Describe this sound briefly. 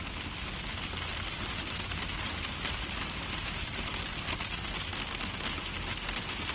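Rain pelting the roof and windshield of a moving car, heard from inside the cabin as a steady dense patter over the low rumble of the car on the road.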